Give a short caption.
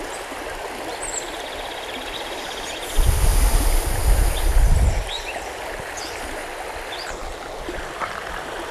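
Shallow river running steadily over a riffle.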